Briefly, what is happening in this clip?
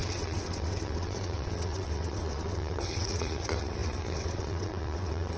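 Aata chilla batter sizzling in a lightly oiled nonstick pan while a ladle spreads it into a round, with a few swells of scraping and a few light taps of the ladle on the pan, over a steady low hum.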